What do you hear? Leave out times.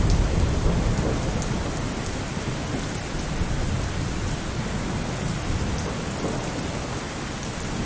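Steady rain with thunder rumbling in several times.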